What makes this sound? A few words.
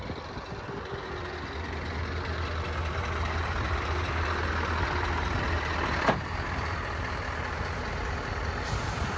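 truck engine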